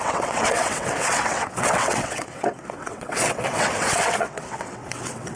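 Camping cookware and its gear being handled: an irregular run of rustles and light knocks.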